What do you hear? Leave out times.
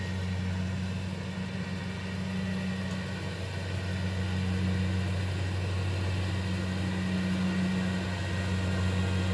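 Kubota DC70 Plus combine harvester's diesel engine running steadily as the machine crawls through the paddy, a deep even hum.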